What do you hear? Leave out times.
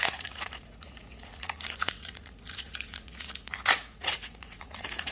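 Foil trading-card booster pack being torn open and crinkled by hand.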